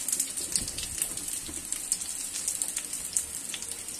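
Oil sizzling in a pan as pieces of steamed masoor dal batter shallow-fry with mustard seeds and curry leaves, a steady hiss with scattered crackles.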